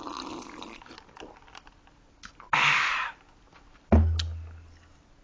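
A person drinking strawberry Fanta from a glass, with soft gulping sounds, then one loud breathy exhale about two and a half seconds in. A sharp thud follows about three and a half seconds in, with scattered small clicks.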